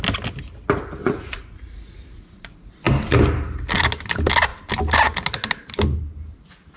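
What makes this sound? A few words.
wrench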